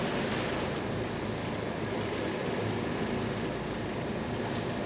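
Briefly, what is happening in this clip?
Steady rush of wind and choppy open sea washing around a sailing catamaran in about 25 to 26 knots of apparent wind, with gusts buffeting the microphone.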